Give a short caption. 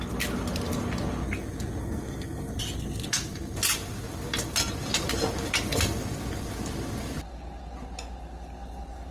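Eggs being cracked on the rim of a stainless steel frying pan and fried: sharp clicks and knocks of shell and utensils on metal, a few leaving a brief ringing tone from the pan, over a steady background hum.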